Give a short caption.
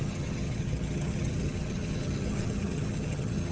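Motor scooter engine running steadily at cruising speed, with wind and road noise over the riding camera's microphone.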